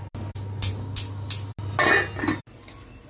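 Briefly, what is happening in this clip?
A run of short, abruptly cut kitchen sounds as cut corn is soaked and cooked in a stainless steel saucepan: the grain and water being handled in the pan, and the pan clattering against utensils.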